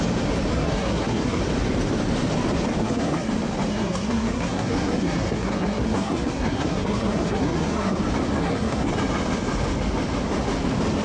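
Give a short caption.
Freight train cars rolling past close by: a steady rumble of steel wheels on the rails with clickety-clack.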